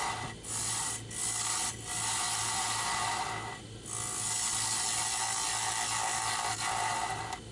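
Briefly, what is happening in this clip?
Wood lathe turning a figured maple blank while a hand-held turning tool cuts into it: a continuous rough scraping hiss of wood being cut, broken by several short pauses, over the lathe's steady low hum.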